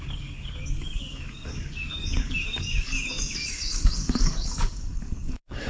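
A bird singing outdoors: a quick run of short whistled notes that each slide downward, climbing higher in pitch as the run goes on, over a low rumble. The sound cuts out completely for a moment near the end.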